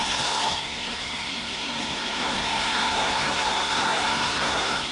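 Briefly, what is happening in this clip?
Belt grinder running steadily.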